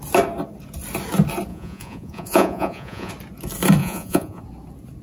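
Chef's knife slicing scallions on a wooden cutting board: six sharp knocks of the blade on the board, about a second apart and unevenly spaced.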